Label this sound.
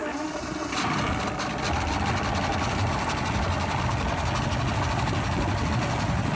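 outboard motor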